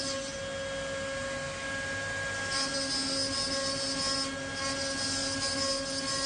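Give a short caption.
CNC wood-carving router running, its spindle giving a steady high whine.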